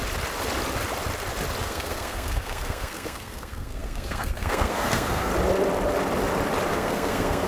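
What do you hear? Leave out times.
Water splashing and wind noise as an amphibious electric vehicle drives from the shore into a lake and swims out.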